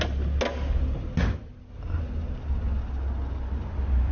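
A few light metallic clicks and then one louder clunk about one and a half seconds in, typical of a steel tool chest drawer being handled and pushed shut, over a steady low hum.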